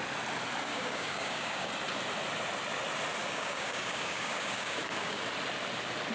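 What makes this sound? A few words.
fountain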